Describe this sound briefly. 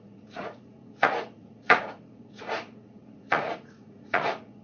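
Chef's knife chopping onion on a cutting board.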